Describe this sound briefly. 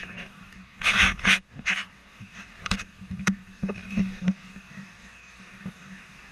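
Handling noise from a hand-held action camera.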